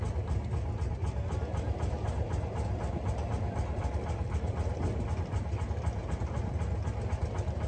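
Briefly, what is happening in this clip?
Landini hot-bulb tractor's single-cylinder two-stroke engine running with a steady, fast chugging beat.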